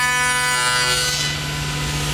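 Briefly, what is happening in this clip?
Thermwood Model 53 CNC router running, a steady whine of several high pitches over a low hum.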